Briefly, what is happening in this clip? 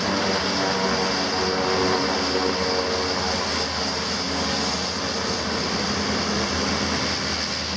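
Twin Garrett TPE331 turboprop engines of a Dornier 228 running at taxi power: a steady high turbine whine over the drone of the propellers.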